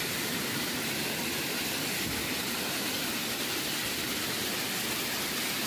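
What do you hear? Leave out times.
Water pouring over a concrete weir and crashing into a foaming pool below, a steady rushing roar.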